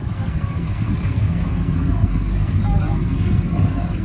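Automatic car-wash tunnel heard from inside the car: water spray hitting the windshield over the low rumble of the wash machinery, growing louder over the first second or two.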